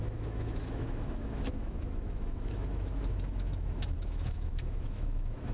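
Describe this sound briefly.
Engine and road noise inside the cabin of a moving Toyota car: a steady low rumble with a few light knocks.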